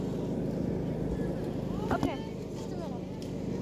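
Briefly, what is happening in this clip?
An engine runs with a steady drone.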